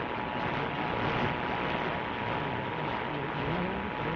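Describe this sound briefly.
Emergency Alert System test received on AM radio.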